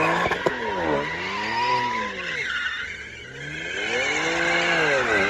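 Twin-turbo BMW coupe drifting, its engine revving up and down as the driver works the throttle, with the rear tyres squealing and skidding as they spin. The engine pitch drops sharply and climbs back about half a second in and again near the end.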